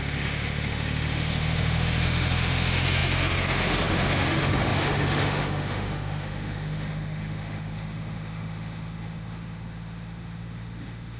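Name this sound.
vehicle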